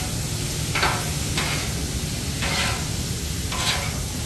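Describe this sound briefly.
Shrimp sizzling on a flat-top griddle while a metal spatula and fork scrape and toss them across the steel surface. There are about ten separate scrapes and clinks over a steady low hum.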